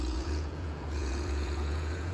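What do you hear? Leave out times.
Caterpillar 120K motor grader's diesel engine running close by with a steady low drone.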